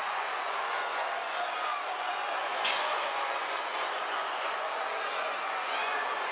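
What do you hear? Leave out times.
Wrestling crowd shouting and yelling steadily, with two sharp bangs of impacts at ringside.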